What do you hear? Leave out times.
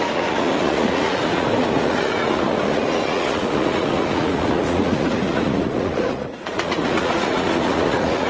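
Double-stack container well cars of a freight train rolling past, a steady loud noise of steel wheels on rail.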